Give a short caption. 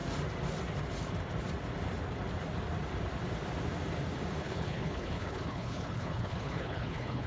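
Automatic car wash heard from inside the car: a steady low rumble of machinery with water spraying against the windows.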